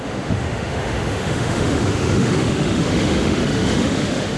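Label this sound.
sea waves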